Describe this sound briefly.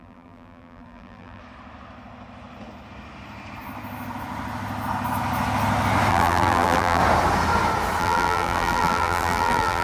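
CrossCountry HST running through at speed, with a Class 43 diesel power car at each end.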